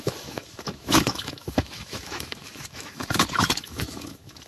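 Handling noise close to the microphone: irregular knocks, bumps and rustles of hands, clothing and fishing gear. The loudest knocks come about a second in and near two seconds, with a cluster around three and a half seconds.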